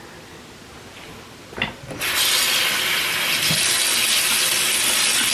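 A short knock, then about two seconds in a bathroom sink tap is turned on and water runs steadily from the faucet.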